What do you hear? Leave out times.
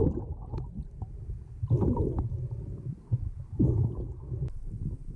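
Muffled underwater rumbling and gurgling, heard through a waterproof camera housing.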